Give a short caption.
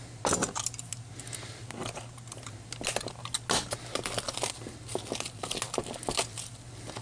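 Plastic shrink wrap being torn and peeled off a small cardboard box, with irregular crinkling and sharp crackles.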